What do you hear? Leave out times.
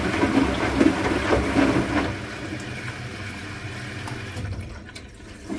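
Asko 12605 front-loading washing machine in its final rinse.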